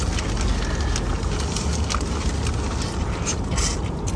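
Eating a sauce-covered crab boil with gloved hands: scattered small clicks and crackles of plastic gloves and bags, shell handling and chewing, with one sharper click near the end, over a steady low hum inside a car.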